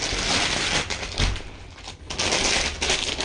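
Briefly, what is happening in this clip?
Plastic courier mailer bag and the clear polythene wrapper around a new sweatshirt crinkling and crackling as they are pulled apart and handled.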